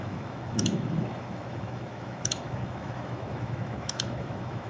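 Computer mouse double-clicks: three pairs of sharp clicks, evenly spaced about every second and a half, over a faint steady room hum.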